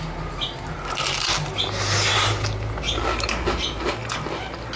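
A person biting into and chewing a slice of oven-baked baguette pizza with a crisp toasted crust and melted cheese. The sound is crunching, loudest about one and a half seconds in.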